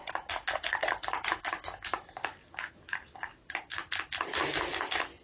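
Plastic spoon stirring a thick, creamy paste in a small glass bowl: rapid faint clicks and scrapes of the spoon against the glass, with a lull about halfway through before the stirring picks up again.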